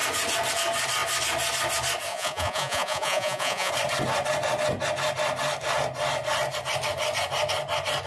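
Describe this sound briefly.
Homemade bow sander, a strip of aluminium oxide sandpaper in a bow frame, rubbed back and forth in rapid strokes over a curved wooden workpiece.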